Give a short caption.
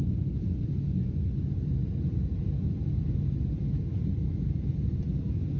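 Steady low rumble of a Boeing 777-300's engines and airflow, heard inside the passenger cabin during the climb after takeoff.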